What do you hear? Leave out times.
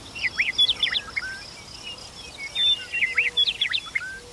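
Wild birds calling.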